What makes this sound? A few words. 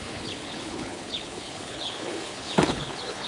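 bird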